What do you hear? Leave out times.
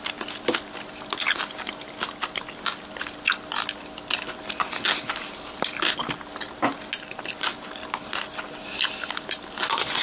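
A person chewing ramen noodles with chopped dill pickle close to the microphone: an irregular run of small wet mouth clicks and crunches, over a faint steady hum.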